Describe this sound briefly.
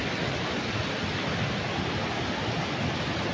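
Flash-flood torrent: fast, swollen stream water rushing in a steady, loud roar.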